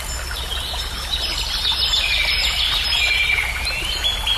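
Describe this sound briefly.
Small birds chirping and singing in quick trills and falling notes, over a steady background hiss and low hum.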